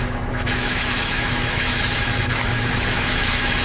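Steady radio hiss with faint constant hum tones on the Friendship 7 air-to-ground radio channel, open but silent between transmissions.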